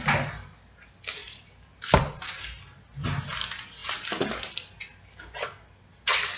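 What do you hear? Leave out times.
Hardcover picture book being opened and its pages turned: several bursts of paper rustling and handling.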